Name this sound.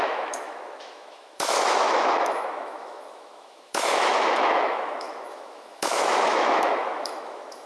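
pistol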